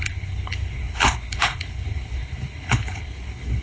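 A few faint, sharp clicks and ticks, spread out and irregular, from a hot glue gun being worked along the edge of a wooden embroidery hoop as glue is laid on.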